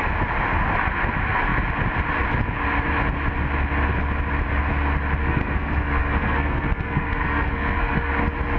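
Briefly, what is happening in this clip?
2005 Acura TL's 3.2-litre V6 exhaust, with its mid muffler, resonator and third catalytic converter deleted, heard from outside the moving car. It drones steadily at cruise.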